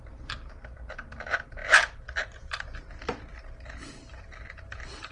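Small plastic clicks and scraping as a handheld battery sewing machine is handled and a thumb works at its rotary wheel, with two sharper clicks about one and a half and three seconds in.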